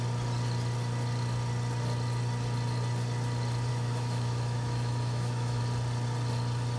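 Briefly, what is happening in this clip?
Automotive A/C recovery and recharge machine running with a steady electric hum while new refrigerant oil is injected into the system.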